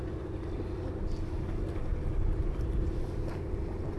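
Wind rumbling on the microphone over the steady drone of a motorboat engine out on the water.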